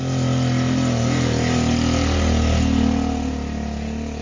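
An engine running steadily, growing louder toward the middle and then easing off.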